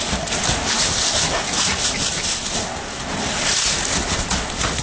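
Young horse's hooves crunching in snow as it moves around, irregular crunching steps with one louder sharp crunch a little under four seconds in.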